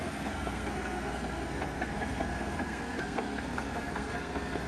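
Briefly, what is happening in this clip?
Bulldozer's heavy diesel engine running steadily under load, its pitch slowly rising and falling as it works.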